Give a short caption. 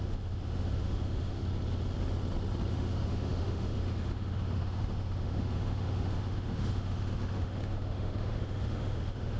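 Harley-Davidson Heritage Softail's V-twin engine running steadily at highway cruising speed, with wind rushing over the microphone.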